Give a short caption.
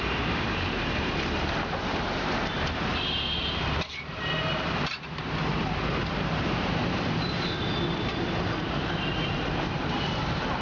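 Busy street noise: traffic running with horns tooting and voices in the background, broken by several abrupt cuts in the sound.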